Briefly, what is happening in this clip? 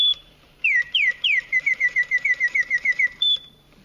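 Vintage clockwork singing bird cage automaton whistling its mechanical birdsong from a bellows-driven whistle. It sings in phrases of rapid chirping notes, some held near one pitch and others sweeping up and down, broken by short pauses.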